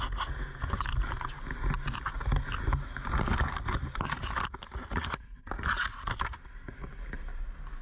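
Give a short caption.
Wind rumbling over the microphone, uneven in strength, with leaves rustling and crackling.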